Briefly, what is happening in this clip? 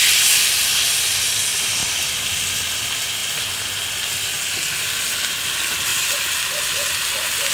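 Marinated chicken legs sizzling on a hot flat stone slab over a wood fire.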